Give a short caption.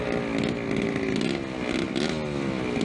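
Yamaha Blaster quad's two-stroke engine revving hard, its pitch sweeping up and down again and again, over the lower steady drone of a Ford 7.3 IDI diesel pickup.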